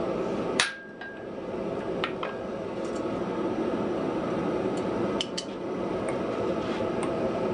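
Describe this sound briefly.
A hand hammer striking a handled top tool held on a glowing iron block on the anvil.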